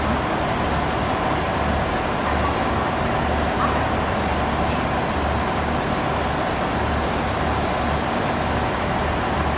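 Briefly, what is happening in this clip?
JR Central 211 series electric train approaching slowly, heard as a steady low rumble with a constant hum and no build in loudness.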